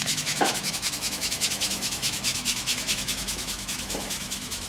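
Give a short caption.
Hands rubbing shaving foam over a bald scalp, close to the microphone.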